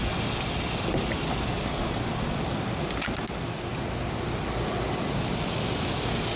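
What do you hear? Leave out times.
Outdoor background noise, steady and low, with faint hissy swells that come and go, broken by a few sharp clicks, some in quick pairs.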